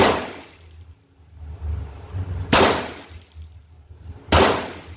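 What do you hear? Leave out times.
Ruger 10/22 semi-automatic rifle firing .22 LR Hornady Varmint Express rounds.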